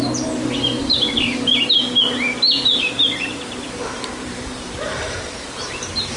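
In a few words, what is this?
bird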